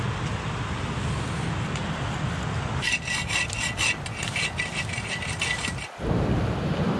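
Folding bow saw cutting through a small tree branch with quick back-and-forth strokes, starting about two and a half seconds in and lasting about three seconds. A steady wind-like background noise runs before and after.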